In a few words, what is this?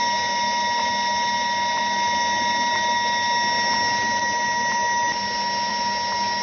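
soldering machine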